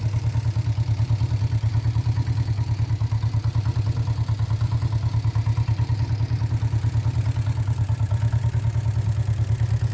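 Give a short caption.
Ford 1.6-litre engine running steadily at idle on a Holley Sniper EFI 1100 throttle-body fuel injection, with an even pulsing exhaust beat.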